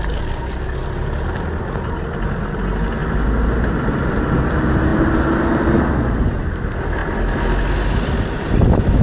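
Car driving slowly along a rough dirt and gravel road: steady low engine and tyre noise. From about nine seconds in, a louder, irregular, choppy noise takes over.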